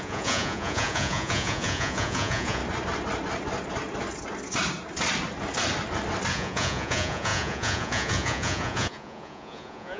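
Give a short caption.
An early two-cylinder John Deere tractor on spoked steel wheels is being hand-started: scattered clicks and knocks.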